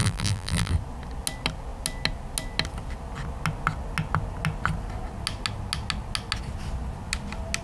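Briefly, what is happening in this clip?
Mad Catz R.A.T. DWS wireless gaming mouse buttons clicked over and over: sharp clicks in irregular quick runs with short pauses between them.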